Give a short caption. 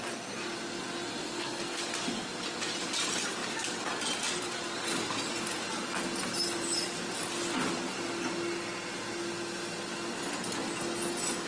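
Tracked Doosan excavator running with a steady engine hum as its bucket breaks up a brick-and-concrete building.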